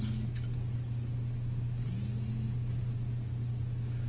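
A steady low hum with faint background hiss.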